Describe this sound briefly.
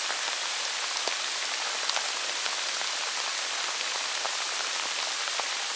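Steady rain falling, an even hiss with scattered sharper drop hits.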